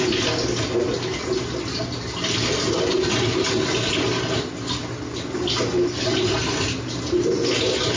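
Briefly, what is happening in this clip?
Food cooking in a lidded pan on a gas burner: a steady watery hiss with irregular crackles.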